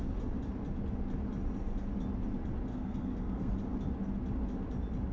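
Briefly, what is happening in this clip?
A car cruising at highway speed, heard from inside the cabin: a loud, steady low rumble of tyre and engine noise.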